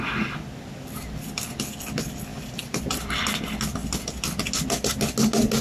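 Razor scraping through lathered stubble in short strokes, each pass a crisp scratch. The strokes start sparse and come thick and louder over the last second or so, several a second.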